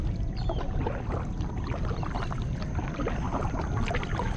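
Kayak paddle strokes in calm water: irregular small splashes and drips over a steady low rumble.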